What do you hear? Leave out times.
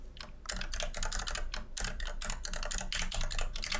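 Computer keyboard typing.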